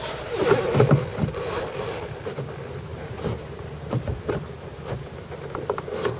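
Handling noise of a car door loudspeaker being pressed into its plastic door-panel opening and turned to line up with the screw holes: scattered soft knocks, light plastic clicks and scrapes, with rustling of a leather jacket sleeve.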